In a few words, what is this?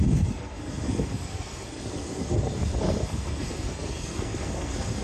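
train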